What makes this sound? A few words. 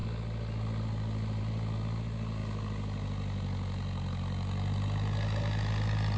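tractor engine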